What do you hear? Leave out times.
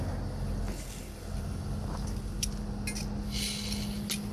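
Strong wind buffeting the microphone, with a truck engine idling steadily underneath and a few light clicks.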